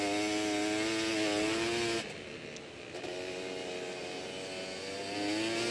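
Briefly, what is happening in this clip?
Quad (ATV) engine running under load, its pitch rising and falling as the throttle is worked, with brief drops when the throttle is lifted.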